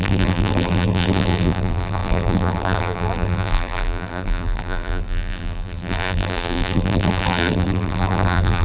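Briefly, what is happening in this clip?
Wind buffeting the helmet or bar-mounted action camera's microphone while a mountain bike descends a dirt trail at speed, with the tyres rumbling over the ground. The rush surges and drops as the speed changes.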